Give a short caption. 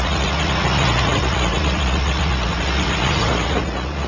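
Deep-sea fishing boat's engine running steadily while under way, a low drone with a constant rushing noise over it.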